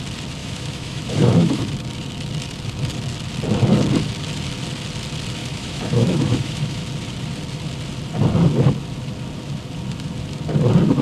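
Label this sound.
windshield wiper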